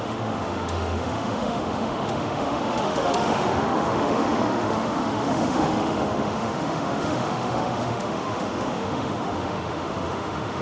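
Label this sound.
wind and traffic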